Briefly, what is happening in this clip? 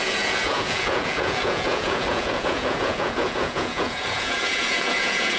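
Metropolitan Railway E class 0-4-4 tank engine Met 1 working a passenger train.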